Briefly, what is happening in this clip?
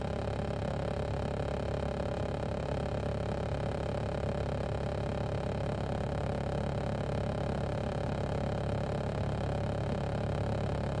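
Caterpillar C13 ACERT diesel engine of an MCI D4500CL coach running steadily, heard from inside the coach, an even hum that holds its pitch throughout.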